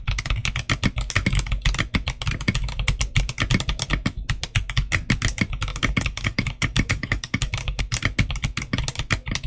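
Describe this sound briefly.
Stock Machenike K500F mechanical keyboard with tactile switches and translucent polycarbonate keycaps, typed on fast in a dense, continuous run of keystroke clacks.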